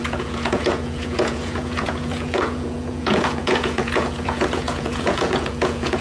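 Spoons stirring freshly activated glue slime in plastic bowls: irregular clicks, taps and scrapes of spoon on bowl, a few a second, over a steady low hum.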